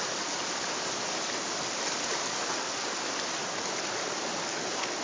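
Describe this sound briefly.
Whitewater rapids rushing steadily over rock ledges in a creek.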